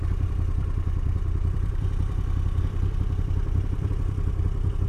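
Moto Guzzi V85 TT's air-cooled transverse 90° V-twin idling steadily, with an even low pulsing beat and no revving.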